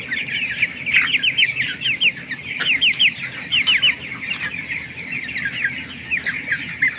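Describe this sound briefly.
A large flock of three-week-old broiler chickens peeping and chirping continuously, many short high calls overlapping, over a steady low hum.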